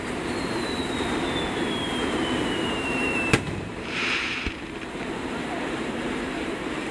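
Aerial firework shells bursting in sharp bangs, the loudest about three and a half seconds in. Before it comes a long whistle that falls slowly in pitch and stops at that bang.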